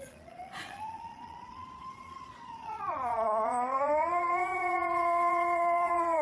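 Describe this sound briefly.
Small poodle howling.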